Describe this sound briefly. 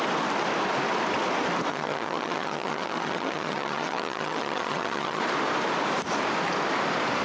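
Steady rushing of river water, an even hiss of moving current.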